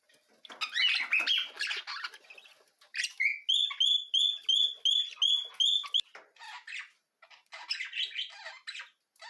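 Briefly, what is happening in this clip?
Budgerigars chattering and squawking.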